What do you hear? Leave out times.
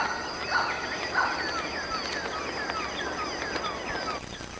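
Lesser birds of paradise calling: series of repeated, downward-slurred notes, in two bouts.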